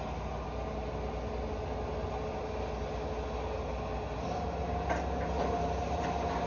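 Hitachi ZAXIS 225USR excavator running, a steady diesel drone with a hydraulic whine as the arm lifts the steel cutter attachment; the whine steps up slightly in pitch about halfway through. A couple of short knocks are heard in the second half.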